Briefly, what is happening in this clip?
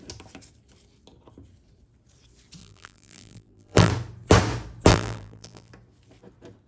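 Small steel hammer tapping a pin punch to drive a pin through a TH350 transmission governor's driven gear.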